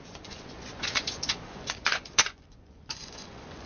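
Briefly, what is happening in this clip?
Sharp metallic clinks and knocks from bicycle parts and tools being handled on the rear wheel and kickstand, coming in scattered groups.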